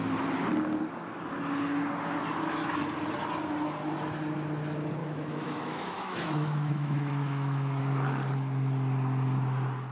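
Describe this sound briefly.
A string of high-performance sports cars passing close by at speed, one after another, engines at high revs.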